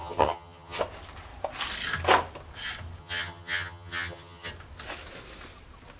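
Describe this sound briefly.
Hand tools working the 3/8-inch internal hex bolts of a rusty front disc brake caliper: a ratchet wrench clicking, with scraping and knocks of metal against the caliper.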